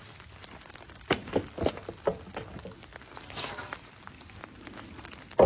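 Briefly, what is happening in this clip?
Dead wooden branches cracking and knocking as firewood is handled and snapped, in irregular sharp cracks and thuds.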